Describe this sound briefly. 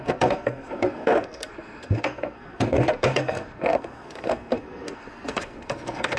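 Irregular clicks, knocks and rustling from handling a 1/10-scale RC rock crawler over its cardboard box, as the plastic body and chassis are turned over and the body is taken off.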